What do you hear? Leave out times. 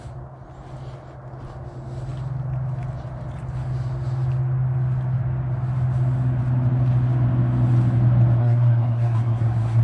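Footsteps rustling through dry fallen leaves on a woodland path.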